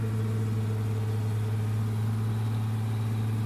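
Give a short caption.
Heavy diesel engines idling.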